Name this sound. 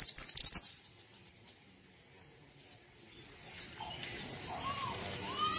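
songbird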